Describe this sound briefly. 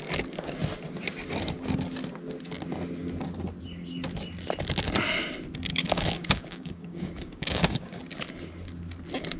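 Pliers working bare copper ground wires, twisting them together into a pigtail: scattered metallic clicks, ticks and scrapes of the tool jaws and the wire.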